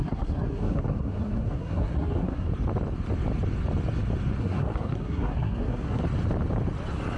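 Wind buffeting the microphone of a camera riding on a moving motorcycle: a loud, steady low rush with gusty flutter, and road and engine noise blended underneath.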